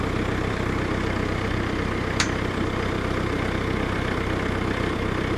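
Tractor running a hedge cutter, its engine a steady drone, with a single sharp click about two seconds in.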